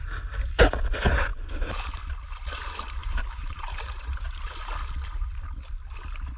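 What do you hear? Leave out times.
Underwater sound picked up by an action camera: a constant muffled rumble of moving water with gurgling and many scattered clicks and scrapes.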